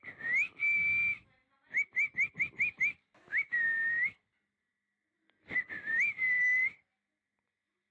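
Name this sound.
whistle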